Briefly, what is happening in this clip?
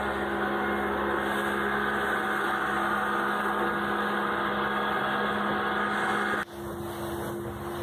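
Motorboat engine running steadily underway, under a loud rush of water and wind along the hull.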